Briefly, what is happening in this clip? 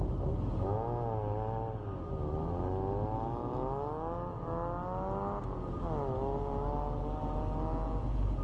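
A car's engine idles with a steady low rumble.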